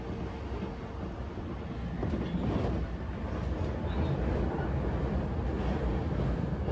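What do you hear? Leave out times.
E233 series electric train heard from inside the carriage while running at speed: wheels rumbling on the rails with scattered rail-joint clicks.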